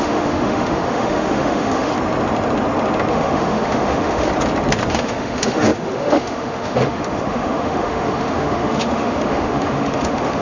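A truck driving, heard from inside the cab: a steady rushing road and engine noise, with a short cluster of sharp knocks and clicks about halfway through.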